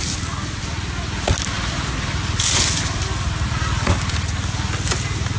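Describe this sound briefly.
A long-handled hoe chopping into hard, dry soil.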